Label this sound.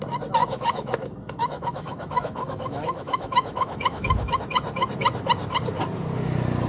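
scraping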